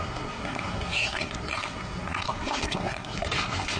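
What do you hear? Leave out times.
Small dachshund splashing and paddling in shallow water, with irregular short splashes throughout.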